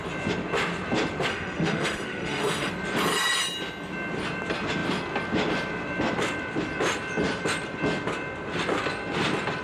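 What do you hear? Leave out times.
Steel wheels of the BNSF Office Car Special's stainless-steel passenger cars rolling past on curved track.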